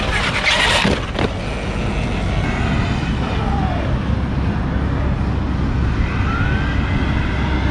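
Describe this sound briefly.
Electric motor of a Traxxas RC truck whining up and down as it drives over wet concrete.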